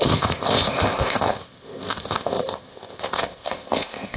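Foil Lego minifigure polybag crinkling and rustling as it is handled, in irregular runs of small crackles and clicks with brief pauses.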